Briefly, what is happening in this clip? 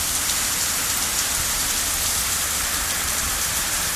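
Heavy rain pouring down steadily on a backyard lawn and garden, an even, unbroken hiss.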